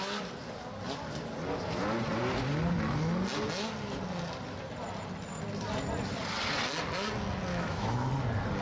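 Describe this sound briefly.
Several banger racing cars' engines revving up and easing off again and again as they drive on a loose shale track, with short knocks and clatters among them.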